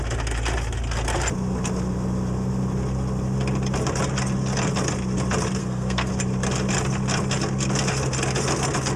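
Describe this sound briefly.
Honda Foreman 450 ATV's single-cylinder engine running steadily as it pushes a plow through snow.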